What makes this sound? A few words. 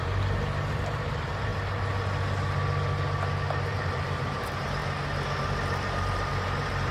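truck engine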